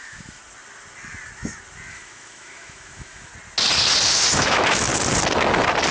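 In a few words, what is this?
crow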